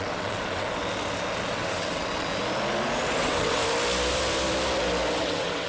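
Two door-slammer drag-racing cars' engines running hard at the starting line, then launching about three seconds in. The sound rises in pitch and builds to its loudest as they accelerate away, and begins to fade near the end.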